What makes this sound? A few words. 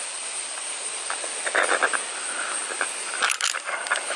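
outdoor ambience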